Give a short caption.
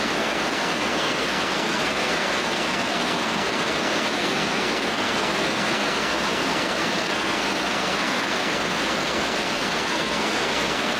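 Steady rain, an even hiss that holds the same level throughout.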